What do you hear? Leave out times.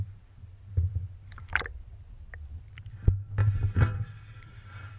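Muffled water sloshing and dull knocks heard through a submerged camera's waterproof housing.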